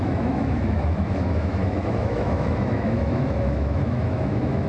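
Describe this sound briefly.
A pack of saloon stock car engines running and revving together, a dense steady din with many pitches rising and falling.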